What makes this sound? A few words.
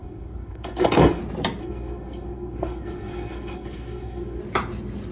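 knock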